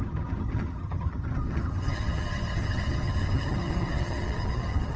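A loader's diesel engine, on jumper cables from a dead battery, cranking in rapid even pulses, then catching about two seconds in and running, its speed rising toward the end. A hard cold start.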